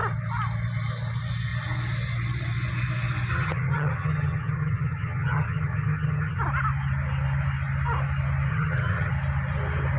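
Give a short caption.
Wild partridge (teetar) calling.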